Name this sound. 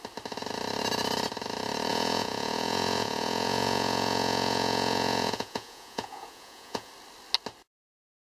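noise box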